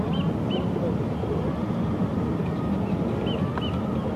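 Steady low rumble of a large cargo ship's engines as it passes close by. A small bird gives short high chirps in pairs, twice.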